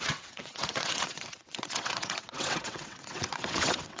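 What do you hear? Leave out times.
Plastic bags and packaging crinkling and rustling as goods are rummaged through and handled in a cardboard box.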